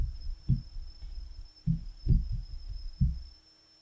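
A deck of tarot cards being tapped and squared on a wooden tabletop: a series of soft, dull thumps at uneven intervals that stop about three and a half seconds in.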